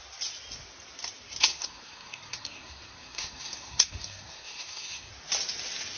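Irregular sharp clicks and snaps of branches, twigs and leaves as someone climbs through a mango tree, over a low rumble.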